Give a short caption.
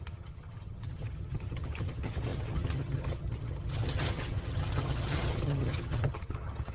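Mountain bike rolling fast down a dirt forest trail: wind rumbling over the bike-mounted camera's microphone, with the bike rattling and clicking over bumps throughout.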